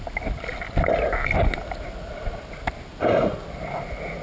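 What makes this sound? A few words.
underwater river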